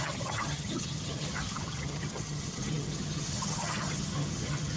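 Light splashing and trickling of shallow pond water as a baby macaque moves in it, with a steady low rumble underneath.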